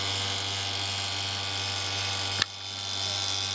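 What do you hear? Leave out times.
Steady buzzing hum of a running vacuum sputtering rig, with its vacuum pump and high-voltage supply on while the silver plasma burns.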